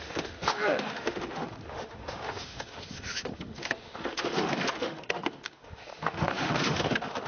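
Wrecked bar fridge being handled: a dense run of knocks, rattles and cracking from its broken panels and debris, louder about half a second in and again near the end.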